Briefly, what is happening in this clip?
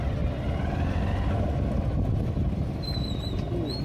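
Motorcycle running as it is ridden along a street: a steady low rumble.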